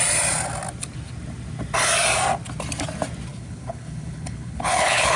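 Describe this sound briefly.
A marker pen drawing on paper, tracing the edges of a sticky note in three longer strokes with a few short taps and pauses between them, faint.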